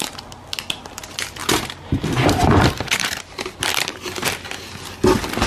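Clear plastic bag around a squishy crinkling as it is handled, in irregular crackles, with a heavier knock about two and a half seconds in.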